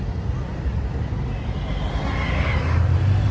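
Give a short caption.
Road traffic passing close by.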